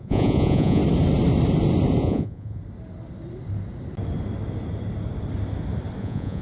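Hot-air balloon's propane burner firing one blast of about two seconds: a loud, steady roar that starts and cuts off sharply. After it a quieter steady low hiss remains.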